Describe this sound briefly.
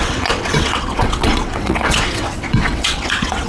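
Eating by hand: chewing and mouth sounds, with irregular small clicks and taps as fingers pick food off a steel plate.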